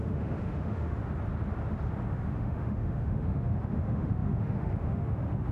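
Steady low drone of a large propeller aircraft's engines, an even rumble with no change in pitch or level.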